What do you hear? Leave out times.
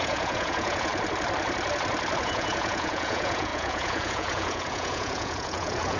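Engines of several vintage farm tractors running steadily as the tractors drive slowly past one after another, with crowd chatter underneath.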